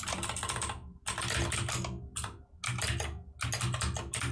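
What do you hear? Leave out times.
Typing on a computer keyboard.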